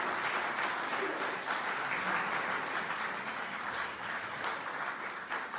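An audience applauding steadily, a dense patter of many hands clapping in a hall.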